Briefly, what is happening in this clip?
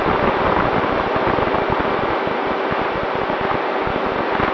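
Wind rushing and buffeting over the onboard action camera's microphone on a Volantex Ranger 1600 RC plane in flight, with the steady hum of its electric motor and propeller underneath.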